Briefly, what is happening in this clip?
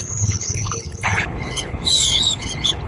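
Young kestrels giving repeated short, high-pitched calls, several birds at once.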